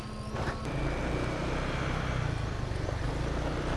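Motorcycle engine running as the bike rides off at low speed, a steady low rumble that grows a little louder about a second in.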